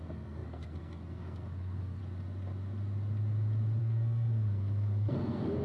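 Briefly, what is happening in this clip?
Corvette C7 Z06's supercharged V8 running at low, steady engine speed while driving.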